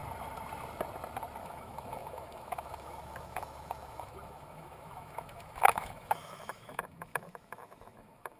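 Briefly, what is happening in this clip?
Underwater sound picked up by a diving camera in its housing: gurgling bubbles from a scuba diver's exhalations over a steady watery hum, with scattered clicks and a few abrupt changes where the clips change.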